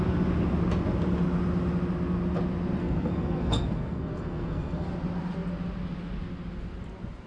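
Passenger train carriage running: a steady rumble with a low hum inside the coach, fading over the second half. A few sharp clicks, the strongest about three and a half seconds in.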